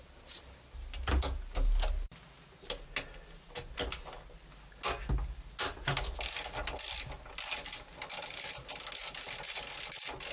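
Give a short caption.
Hand ratchet clicking as it backs out the bolts of an automatic transmission's oil pan.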